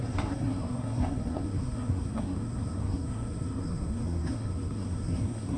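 Insects chirping in a quick repeating pulse over a steady high buzz, with a steady low machine hum underneath. Near the end the hum drops away and a rising tone begins.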